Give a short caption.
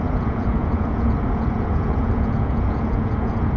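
Steady low rumbling background noise with a faint constant hum, unchanging throughout.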